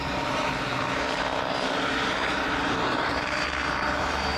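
Large electric RC scale helicopter, a Vario AS350 Ecureuil model, flying: a steady whine from its electric drive and the whir of its rotors, growing louder toward the middle and easing off near the end.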